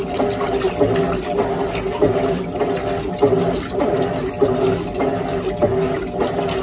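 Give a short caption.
Electrolux Turbo Limpeza 10.2 kg top-loading washing machine agitating its load in the rinse water: water sloshing and splashing around the agitator over a steady motor hum.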